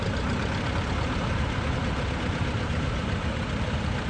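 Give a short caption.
Small Iseki compact tractor's engine running steadily as it pulls a plough through the field.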